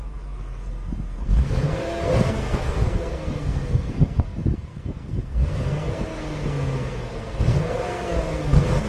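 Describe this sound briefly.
Exhaust note of a 2002 Ford Thunderbird's Jaguar-derived 3.9-litre DOHC V8 through its dual exhaust, heard at the tailpipes. The engine is idling and is blipped about a dozen times, each rev rising and falling back to idle.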